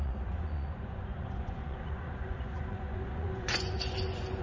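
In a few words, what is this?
disc golf basket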